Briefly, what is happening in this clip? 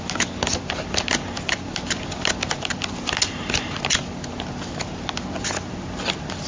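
Rubber-band-powered paper butterfly toy being wound by hand: a run of small clicks and paper crinkles.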